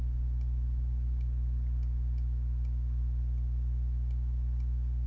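A few faint, irregular computer mouse clicks as path nodes are selected and dragged, over a steady low hum.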